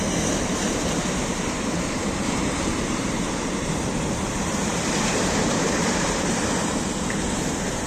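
Small waves of a calm sea breaking and washing onto a dark sand and stone shore and around rocks, a continuous wash of surf that swells a little about halfway through.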